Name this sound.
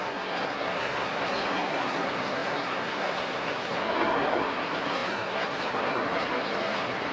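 waves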